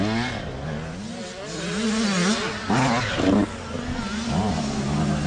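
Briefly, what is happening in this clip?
Youth dirt bike engines revving hard as the riders climb a dirt trail, the pitch rising and falling again and again, with more than one bike running at once.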